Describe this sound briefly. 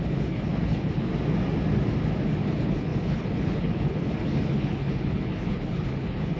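Airbus A320 cabin noise through landing.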